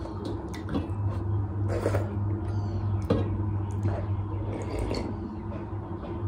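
Close-up eating sounds: wet finger-licking and mouth smacks with scattered clicks, then a bowl of chicken soup sipped and slurped from about three and a half seconds in. A brief high squeak comes a little before the slurping.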